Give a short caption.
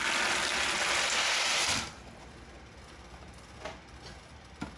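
Dry penne poured from its cardboard box into a pot of boiling water.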